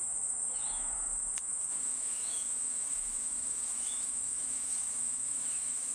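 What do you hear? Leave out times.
Steady, high-pitched drone of insects such as crickets or cicadas, unbroken throughout.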